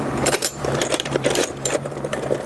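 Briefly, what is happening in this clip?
Metal hand tools and small parts being handled on a workbench: a string of clicks, clinks and scrapes over a steady low hum from the shop.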